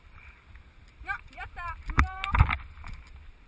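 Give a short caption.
Wheels rumbling and rattling over a rough gravel track, with sharp knocks from jolts over bumps and rocks.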